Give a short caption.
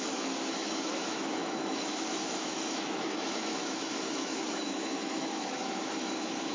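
Industrial processing-line machinery running steadily: a constant motor hum with several steady tones over a loud, even mechanical noise.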